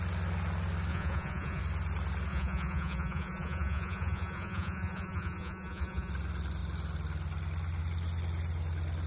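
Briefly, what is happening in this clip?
North American Harvard's nine-cylinder Pratt & Whitney Wasp radial engine starting.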